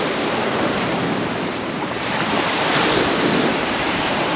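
Sea surf washing onto the beach, swelling louder about two and a half seconds in, with wind buffeting the microphone.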